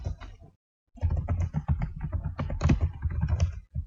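Computer keyboard typing: rapid runs of keystrokes, with a short pause about a second in.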